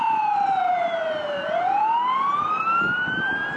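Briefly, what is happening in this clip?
Sirens of emergency vehicles responding in convoy.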